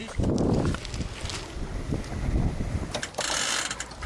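Wind buffeting the microphone: low rumbling gusts, loudest about half a second in, with a few small knocks and a brief hiss near the end.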